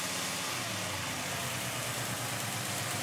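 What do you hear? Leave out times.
Big-block Chevrolet V8 on an engine dyno idling at about 850 rpm.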